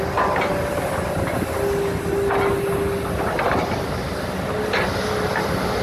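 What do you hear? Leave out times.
Two working hydraulic excavators, a Kobelco and a Hitachi, with diesel engines running steadily under load while digging, and a hydraulic whine that steps up and down in pitch.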